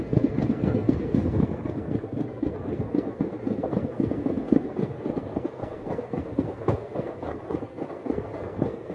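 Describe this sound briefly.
Passenger train coach running at speed, its wheels clattering over rail joints and points with a continuous rumble, heard from the coach's open doorway.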